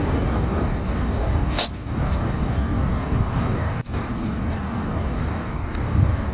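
Steady low background rumble in a workshop, with one sharp click a little over one and a half seconds in and a brief dropout of the sound about four seconds in.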